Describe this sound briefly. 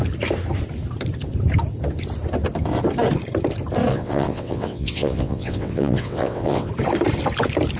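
Fishing gill net hauled by hand out of the lake into a small boat: irregular splashes and drips of water as the wet net comes aboard, over a steady low rumble of wind and water against the hull.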